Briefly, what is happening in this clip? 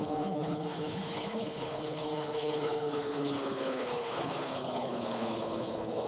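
Engines and propellers of radio-controlled scale warbirds flying a display pass. The engine note runs steadily.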